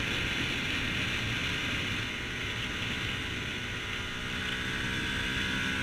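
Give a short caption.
Yamaha WR125X's single-cylinder four-stroke engine running under way, its pitch rising and falling with the throttle through the bends, over steady wind noise.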